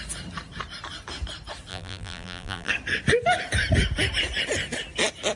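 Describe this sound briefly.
Hearty laughter.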